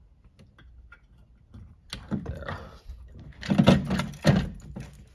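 Handling noise from a fire alarm pull station being fitted onto its back box by hand. There is a click at the start and faint ticks, then a run of irregular knocks and rubbing from about one and a half seconds in.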